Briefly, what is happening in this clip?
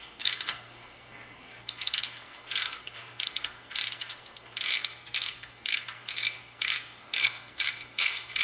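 Ratchet handle clicking in short strokes as a 1/8-inch NPT thread tap is turned in a drilled hole in a cast exhaust manifold.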